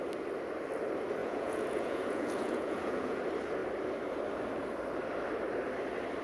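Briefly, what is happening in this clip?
Freight train wagons rolling past on the rails.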